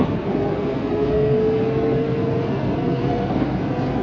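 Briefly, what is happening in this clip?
Washington Metro train heard from inside the car as it pulls out of the station. The traction motors whine, rising in pitch as it gathers speed, over a steady rumble of wheels on rail.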